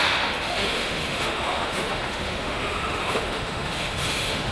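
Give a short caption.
Car assembly-line machinery noise: a steady mechanical rumble and clatter.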